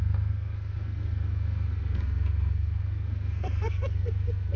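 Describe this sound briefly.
Low, steady rumble of a Jeep Wrangler JK's engine and drivetrain as it drives slowly across a grassy trail.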